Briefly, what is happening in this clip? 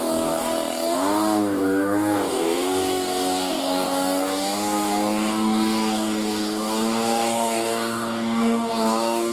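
Gasoline engine and propeller of an aerobatic radio-control model airplane in flight, its pitch rising and falling again and again as the throttle is worked through stunts.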